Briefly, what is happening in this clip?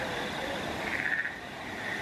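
Steady outdoor ambience.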